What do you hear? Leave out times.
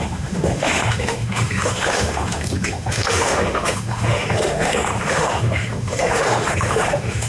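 Shallow sea water lapping and trickling in small irregular splashes, over a low steady rumble.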